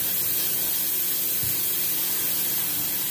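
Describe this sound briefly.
Steady, even hiss that does not change, with a faint low hum under it; the same background noise carries on under the speech on either side.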